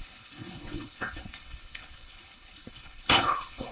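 Wooden spatula stirring and scraping broad beans in a thick masala in a non-stick frying pan, over a faint sizzle of frying. The stirring strokes are scattered, the loudest about three seconds in.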